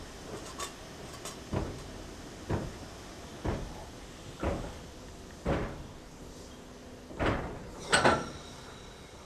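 Narrow-gauge steam tank locomotive rolling slowly away over the track, giving a regular knock about once a second, with a louder double clank and a short high ring about eight seconds in.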